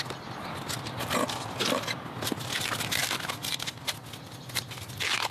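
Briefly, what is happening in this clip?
Husks being torn and stripped off fresh bamboo shoots by hand, a dense run of irregular crackling and tearing.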